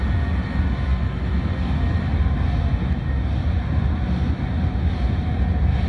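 MAN box truck rolling slowly past close by: a loud, steady low rumble.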